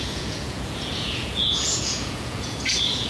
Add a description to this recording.
Active birds' life in that fine day. Birds are screaming, talking, flying and walking around. Many voices of various birds. Recorded with Zoom H2n 2ch surround mode